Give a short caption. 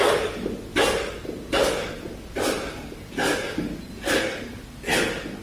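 A man breathing hard and rhythmically through a set of push-ups.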